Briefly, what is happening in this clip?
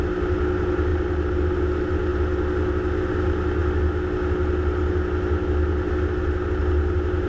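Gyroplane's engine and pusher propeller running steadily in cruise flight, heard from a camera on board, a continuous drone with heavy wind rumble on the microphone.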